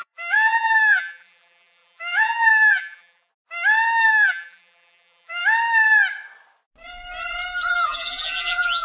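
Peacock calling: four loud calls about a second and a half apart, each rising and then falling in pitch. From about six and a half seconds in, a continuous wavering, warbling tone takes over.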